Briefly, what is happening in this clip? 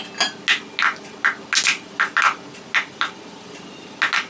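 Raw peanuts frying in hot oil in a small kadhai.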